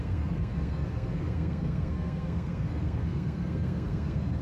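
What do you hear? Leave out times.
A steady low rumble fills the background.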